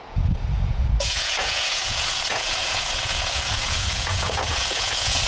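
Venison smash-burger patties frying in a very hot, smoking pan: a loud, steady sizzle that starts suddenly about half a second in, with a few faint clicks.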